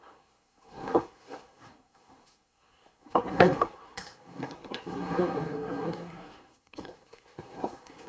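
Clunks and scraping as a Ducati 900SS's swing arm and rear wheel are pulled out of the frame and lowered to the floor. There are a few light knocks, then a loud clunk a few seconds in, a dragging scrape lasting about two seconds, and more light knocks near the end.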